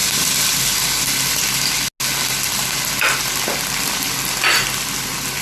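Diced raw potatoes sizzling in hot oil in a frying pan, with a brief cut-out a little after one and a half seconds in and a couple of short ticks. Near the end a wooden spatula stirs them and the sizzle gets louder.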